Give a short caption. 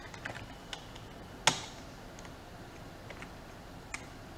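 Computer keyboard typing: irregular keystrokes in short runs with pauses between them, over a faint steady hiss.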